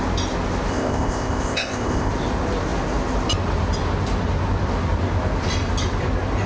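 Cutlery clinking against plates a handful of times over the steady low drone of a ship's engine heard inside the mess room.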